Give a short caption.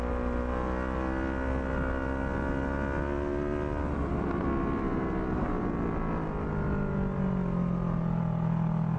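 CFMOTO NK400's parallel-twin engine running through a Yoshimura Alpha R77 aftermarket exhaust, heard from the rider's seat on the move. The engine note climbs under throttle and drops back several times as the rider accelerates, eases off and changes gear.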